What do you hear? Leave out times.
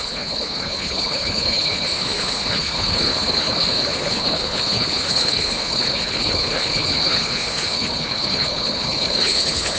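Evening insect chorus: a steady, high, continuous trill of crickets.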